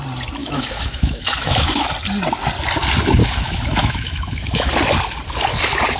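Shallow paddy-field water splashing and sloshing in irregular strokes as people wade through it and grope in it with their hands.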